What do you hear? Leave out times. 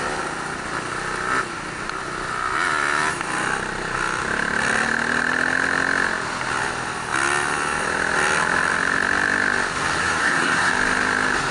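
Several motorcycle engines revving up and down and riding, their pitches rising and falling over one another.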